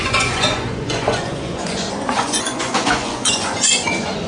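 A few scattered light clinks and taps of kitchenware as tomato slices are laid over marinated meat in a baking dish, the clearest clinks near the end.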